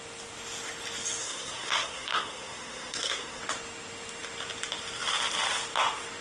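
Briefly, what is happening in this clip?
Short, sharp rustles and crinkles, a dozen or so in irregular bursts, from kittens and a baby handling stuffed toys on a cloth blanket.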